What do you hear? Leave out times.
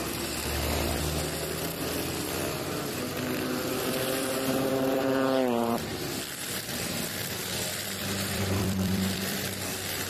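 Petrol brush cutter with a nylon trimmer-line head running and cutting short grass, its engine revving up and easing off as it works.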